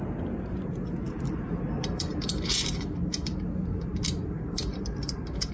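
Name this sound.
cordless drill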